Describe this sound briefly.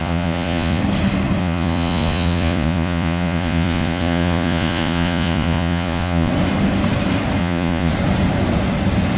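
Double-stack intermodal freight train's container well cars rolling past at steady speed.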